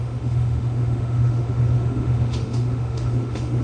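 A steady low mechanical hum, with a couple of faint clicks late on.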